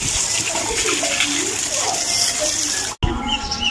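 Water from a garden hose spraying onto a motorcycle, a steady hiss that cuts off abruptly about three seconds in. After that, a faint steady hum and a couple of short chirps.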